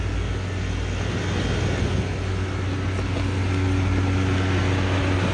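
Rooftop packaged air-conditioning units running: a steady low hum with condenser fan air noise, getting a little louder about halfway through.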